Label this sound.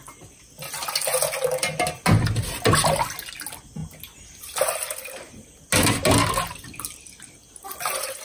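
liquid pouring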